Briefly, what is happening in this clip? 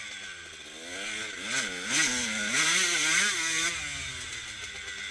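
KTM dirt bike engine heard from on the bike, revving up and down again and again as the throttle is worked.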